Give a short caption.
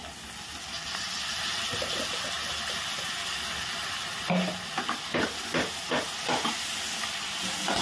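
Onions, green chillies and flat beans sizzling in hot oil in an aluminium pot.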